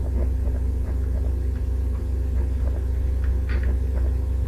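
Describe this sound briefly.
Steady low electrical hum with faint, scattered light ticks of a stylus writing on a pen tablet.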